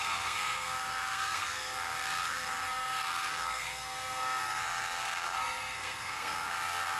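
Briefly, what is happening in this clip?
Electric hair clippers with a guard attached running at a faint, steady buzz while cutting short hair.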